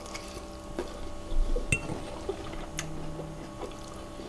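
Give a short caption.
Metal knife and fork cutting into a fried egg on rice and clicking against a ceramic plate.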